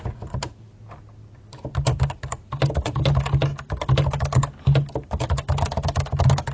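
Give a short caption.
Typing on a Realforce 87U tenkeyless keyboard with Topre switches: a quick, uneven run of key strokes.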